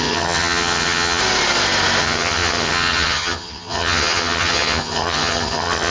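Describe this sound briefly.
Stihl two-stroke chainsaw running hard as it cuts to enlarge the radio opening in a pickup's plastic dashboard.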